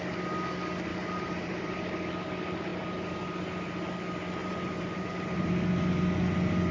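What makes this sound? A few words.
boat engine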